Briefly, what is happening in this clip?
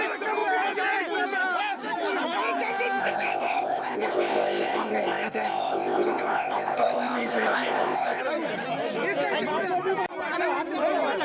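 A crowd of men arguing all at once at close range, many voices talking and shouting over one another in a steady, unbroken din.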